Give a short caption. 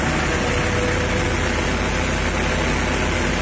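Mobile multi-crop thresher running while threshing pigeon pea (tur) plants.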